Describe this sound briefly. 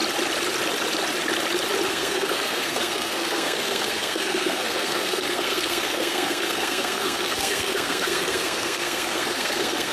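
A mountain stream rushing steadily, an even water noise with no breaks.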